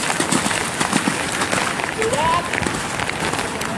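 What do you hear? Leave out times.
Horse cantering a jumping course, its hoofbeats falling as a run of short thuds on the wet arena footing, over steady wind noise on the microphone.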